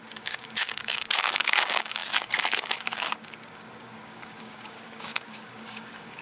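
Foil wrapper of a Topps Unique baseball card pack crinkling and tearing as it is pulled open by hand. The dense crackle stops about three and a half seconds in, leaving only a few faint clicks as the cards are handled.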